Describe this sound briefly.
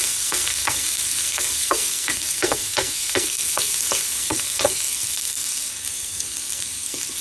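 Garlic sautéing in hot oil in a frying pan.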